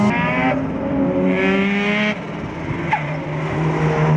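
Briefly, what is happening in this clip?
Mazda FD3S RX-7's twin-rotor rotary engine on a hard lap, its pitch climbing under acceleration and dropping under braking, over and over.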